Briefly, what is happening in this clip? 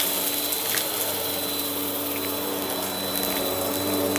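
Bissell upright vacuum cleaner running with a steady motor hum, with the crunch and crackle of confetti and glitter being sucked up off a rug.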